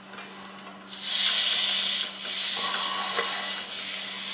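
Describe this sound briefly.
Wet rag pressed on a hot, freshly soldered copper pipe joint, hissing and sizzling in bursts as the water flashes to steam. The rag cools the joint quickly.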